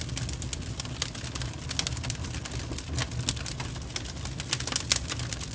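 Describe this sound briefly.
Wood fire burning in a fireplace, crackling faintly with frequent small sharp pops at irregular intervals over a low steady rumble.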